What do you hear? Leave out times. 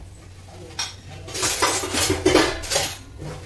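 Stainless-steel kitchen utensils clattering.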